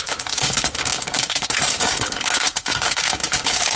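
Plastic trading-card multipack pouch crinkling and crackling as its sealed top is peeled apart by hand, a dense run of irregular crackles.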